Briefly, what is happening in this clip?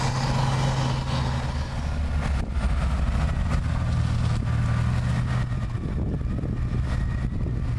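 Diesel engines of a New Holland tractor pulling a silage wagon and of a Claas Jaguar 960 forage harvester chopping maize, running steadily under load.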